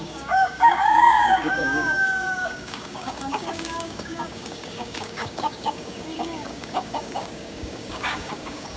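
A rooster crows once, loudly, starting about half a second in; the call rises and falls, then ends in a long held note. Scattered quieter chicken clucks follow.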